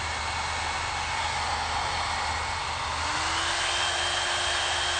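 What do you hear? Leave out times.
FEEKAA ionic hair dryer running, blowing air with a steady rushing noise and a motor whine.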